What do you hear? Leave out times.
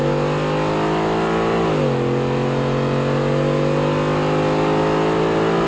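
Exhaust note of a 2021-or-later Ford F-150's 5.0L Coyote V8: the engine revs up from idle, holds, and eases off. After an abrupt change it runs at a steady higher speed.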